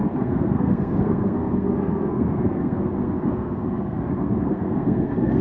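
Tracked armored personnel carrier driving, with steady engine and track noise.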